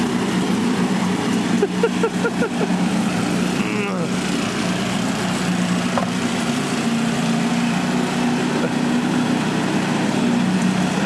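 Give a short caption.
Small engine of a powered scissor-type lawn mower running at a steady speed as it is pushed along.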